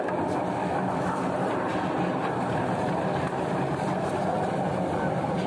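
Tractor-drawn eucalyptus debarking machine running, its ridged rollers tumbling and knocking a load of poles against each other to strip the bark: a loud, steady clatter with scattered knocks.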